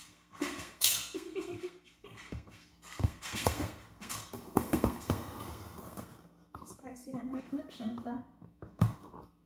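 A knife blade cutting through the packing tape and cardboard of a shipping box, in a series of short scraping strokes and knocks against the box.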